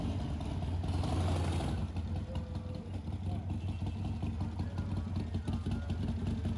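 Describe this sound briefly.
Harley-Davidson Iron 883's air-cooled V-twin engine running with a fast, even low pulse.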